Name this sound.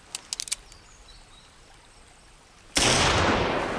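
gunshot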